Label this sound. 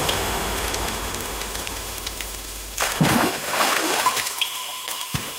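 water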